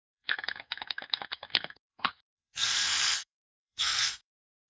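A quick run of sharp clicks lasting about a second and a half, then three separate bursts of hissing noise, the last about a second long.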